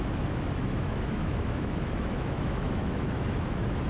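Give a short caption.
Microlight aircraft in flight: a steady rush of wind and engine noise that does not change.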